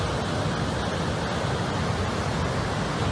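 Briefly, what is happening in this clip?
Heavy storm surf washing onto a rocky shore, a steady rushing noise with wind mixed in.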